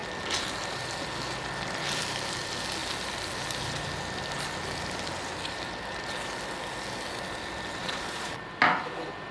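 Coconut-milk lodeh sauce with fettuccine, prawns and vegetables sizzling gently in a pan while a silicone spatula stirs it, with a few soft clicks and a faint steady high tone underneath. About eight and a half seconds in comes a single sharp knock of a knife on a wooden cutting board.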